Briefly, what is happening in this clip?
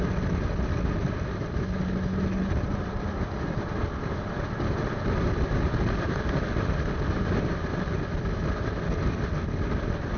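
Car driving at highway speed: steady road and tyre noise with the engine running underneath.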